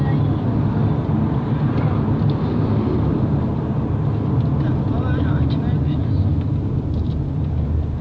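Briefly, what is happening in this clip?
Steady road and engine rumble heard inside a moving car's cabin.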